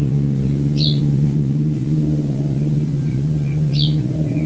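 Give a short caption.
Cessna 172M Skyhawk flying overhead.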